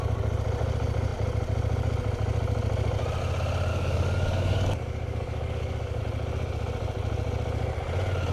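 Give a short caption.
CFMOTO Ibex 800T's 799 cc parallel-twin engine running under way, heard on board the moving motorcycle.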